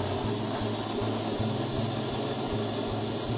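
Oxy torch flame burning with a steady hiss, with a low pulsing about three times a second underneath.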